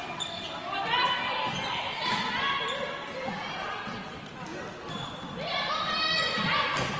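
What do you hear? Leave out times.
Voices calling out across an echoing sports hall during a floorball game, mixed with the sharp clacks of plastic sticks and ball and footfalls on the court floor.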